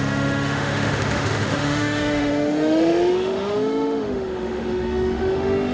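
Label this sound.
car engine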